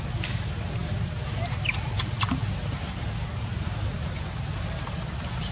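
Outdoor ambience: a steady low rumble and a faint steady high tone, with a few brief clicks and one short, high, falling squeak about two seconds in.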